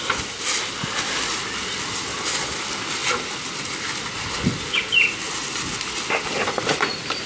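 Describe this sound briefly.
Thin plastic bag crinkling and rustling in irregular crackles as it is handled and opened to pour out salt.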